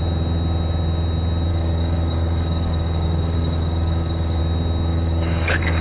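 Piper Cherokee's engine and propeller droning steadily in the climb, heard inside the cockpit as an even low hum. Near the end a radio voice begins.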